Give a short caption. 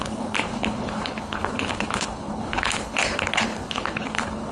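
A plastic sauce sachet crinkling and crackling as it is squeezed and worked by hand into a cup ramen.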